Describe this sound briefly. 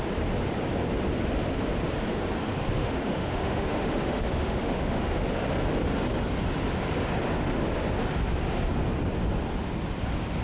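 Rushing whitewater of a large river rapid heard from a raft moving toward it, a steady wash of water noise with wind buffeting the microphone.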